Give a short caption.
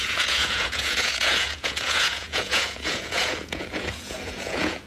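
Soft freezer frost being scraped and crunched.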